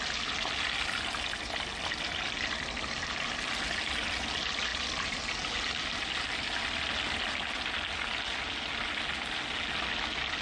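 Chicken wings deep-frying in very hot oil in a pot: a steady, loud sizzle and crackle of vigorously bubbling oil.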